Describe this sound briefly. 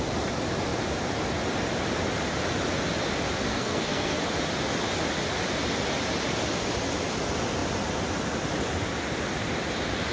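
Ocean surf breaking and washing up a sandy beach in a steady rush, with wind noise on the microphone.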